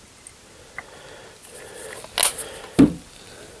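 Small plastic airbrush-paint bottles being handled on a bench: a single sharp click about two and a half seconds in, then a softer, duller knock about half a second later as a bottle is set down.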